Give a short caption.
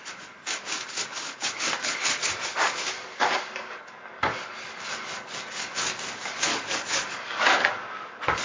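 Paintbrush stroking a liquid coating onto a tapered timber keel piece: a quick run of scratchy brush strokes with short pauses, and three soft knocks.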